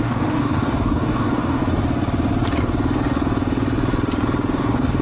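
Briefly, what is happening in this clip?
Kawasaki KLR 650 single-cylinder four-stroke engine running steadily under way on a rough trail, heard from on the bike.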